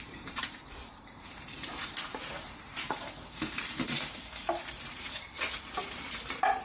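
Hot water from a pot of boiled spinach being poured off into a stainless steel sink, a steady low splashing hiss, with a wooden spoon knocking and scraping against the steel pot several times; the sharpest knock comes about six and a half seconds in.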